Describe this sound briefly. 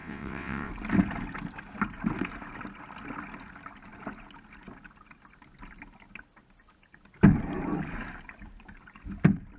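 Kayak paddling close up.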